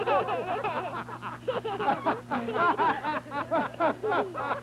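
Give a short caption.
Several people laughing and chattering at once, overlapping voices with no clear words, over a steady low hum.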